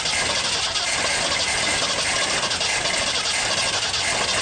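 A Ford 390 FE V8 cranking steadily on its starter without firing, then cutting off suddenly near the end. It will not catch because its Holley 750 four-barrel carburettor is clogged with gunk and the accelerator pump squirters are not spraying fuel.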